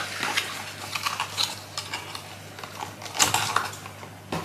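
Light scattered taps and clicks of small cosmetics packaging being handled, with a sharper click about three and a half seconds in.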